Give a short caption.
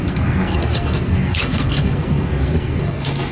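A whole fish being cut into pieces with a metal blade: scattered sharp clicks and snips at irregular intervals, over a low steady hum.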